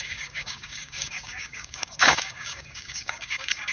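Fine-tip marker faintly scratching short squiggle strokes on paper, with one brief louder sound a little past halfway.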